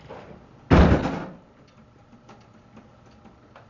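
A door slams shut about a second in: one loud hit that dies away within half a second, followed by a few faint ticks.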